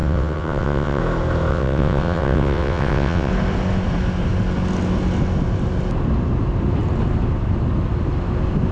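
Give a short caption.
A vehicle engine drones as it sets off.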